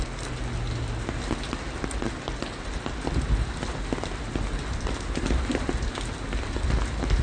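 Steady rain falling, with many sharp ticks of single drops striking close by, over a low rumble.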